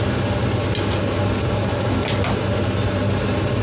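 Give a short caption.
Steady low machine hum, with a scattering of sharp clicks as kitchen shears snip through raw chicken wings being deboned.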